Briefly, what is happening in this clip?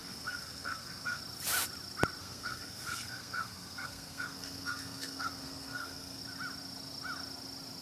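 An upside-down can of compressed-air duster spraying.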